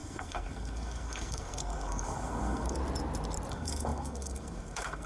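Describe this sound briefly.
Light clinks and rattles of small hard objects handled in the hands.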